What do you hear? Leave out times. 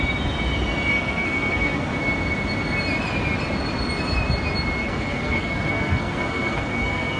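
VR InterCity double-deck coaches rolling out past the platform.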